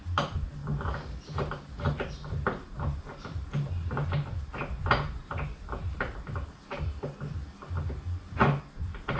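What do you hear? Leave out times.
Irregular metal clicks, clinks and knocks of hand work at the mounts of a Chevrolet 350 V8 hanging from an engine hoist.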